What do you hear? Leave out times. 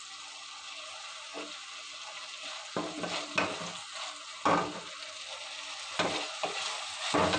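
Potato and brinjal sticks frying in mustard oil in a kadhai, sizzling steadily, while a wooden spatula stirs them with scattered knocks and scrapes against the pan.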